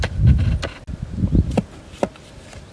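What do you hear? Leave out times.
Digging into a burrow in damp, clayey mud with a long wooden stick: dull thumps of the stick and soil, with many sharp ticks and clicks of clods and grit breaking loose.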